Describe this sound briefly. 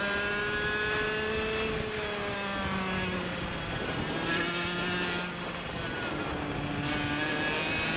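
Onboard sound of a Mini ROK kart's 60cc two-stroke engine at racing speed, its pitch climbing and falling over and over as it accelerates and slows through the corners.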